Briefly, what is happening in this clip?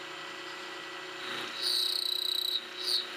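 Milling machine's 3/4-inch high-speed-steel end mill cutting metal, a steady cutting whine with a fixed high tone.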